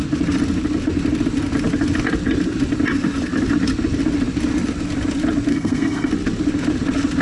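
A vehicle driving along a rutted dirt road: steady engine and road noise with scattered knocks and rattles from the bumps.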